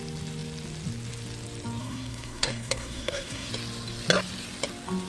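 Spider conch shells, tomatoes and onions sizzling in an aluminium wok as a metal ladle stirs them, with sharp clacks of the ladle and shells against the pan from about halfway through. The sizzling drops away just before the end.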